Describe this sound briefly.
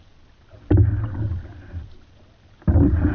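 Open canoe being paddled.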